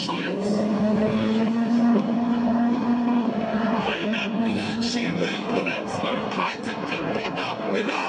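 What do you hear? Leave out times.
Several autocross race cars running flat out on a dirt track, their engines revving with many overlapping pitches that rise and fall as they accelerate and lift.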